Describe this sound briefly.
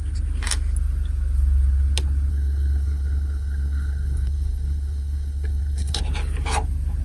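Scattered small clicks, taps and scrapes of hobby tools and plastic model parts being handled on a workbench, over a steady low hum.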